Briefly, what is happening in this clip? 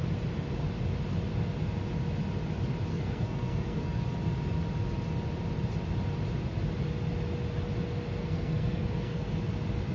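Steady cabin noise of an Airbus A320 airliner in flight: a deep, even rumble of engines and airflow with a faint steady hum on top.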